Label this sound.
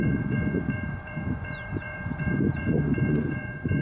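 freight train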